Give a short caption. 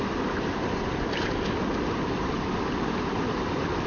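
Shallow mountain stream running over a stony bed: a steady rush of water, with a few faint clicks of stone on stone as rocks are set onto a small stack.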